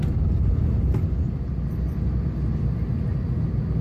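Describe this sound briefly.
Steady low rumble of an Airbus A350-1000 airliner in descent: engine and airflow noise with no distinct tones.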